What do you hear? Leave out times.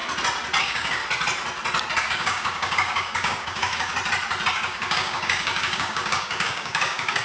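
2007 Honda Shadow Spirit 750's V-twin engine idling steadily through aftermarket exhaust pipes.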